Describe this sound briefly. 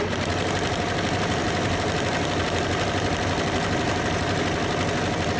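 Multi-needle commercial embroidery machine stitching at speed: a steady rapid needle clatter with a constant whine.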